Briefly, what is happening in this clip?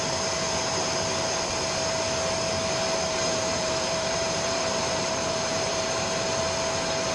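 Inside the cockpit of an Aero L-29 Delfin jet trainer in flight: the steady noise of its turbojet engine and rushing air.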